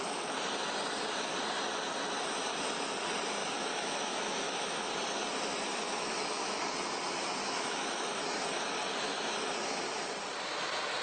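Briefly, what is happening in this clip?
Gas blowtorch burning with a steady, loud rushing hiss, heating a copper boiler shell for soldering.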